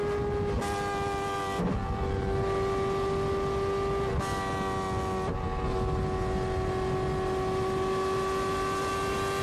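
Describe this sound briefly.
Ferrari 430 Scuderia V8 through a straight-pipe exhaust, droning loudly at a steady, slowly rising pitch.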